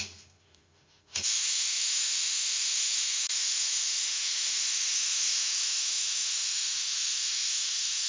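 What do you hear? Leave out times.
A knife chops bottle gourd on a stone counter in a few sharp cuts.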